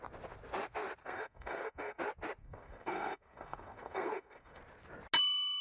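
Rustling and crackling of cut brush and twigs being handled, in short irregular bursts. About four and a half seconds in, a single bell-like ding chime strikes and rings out as it fades.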